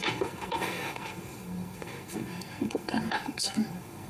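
Plastic pieces of a ball-and-stick molecular model kit clicking as bond sticks are pushed into atom balls. The loudest click comes about a quarter second in, with two or three more in the first second and a cluster of clicks near the end.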